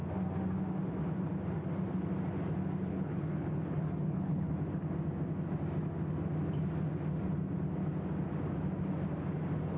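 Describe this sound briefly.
Fishing vessel's diesel engine droning steadily, with water rushing and churning along the hull.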